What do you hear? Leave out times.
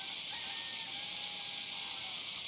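Dense chorus of cicadas, a high, steady hiss with no break, with a few faint short chirps underneath.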